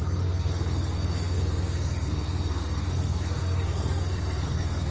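Steady low rumble and hum of a working kitchen hob: gas burners lit under a pan of water at a rolling boil and a simmering sauce pan, with no distinct clicks or knocks.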